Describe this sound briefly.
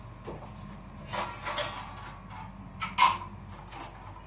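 Kitchenware being handled: scattered knocks and clinks of a cooking pot and a glass serving bowl being moved and set down on a counter.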